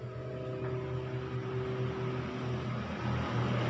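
A steady motor hum, like an engine running, growing gradually louder.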